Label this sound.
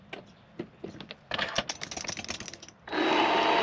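machine tool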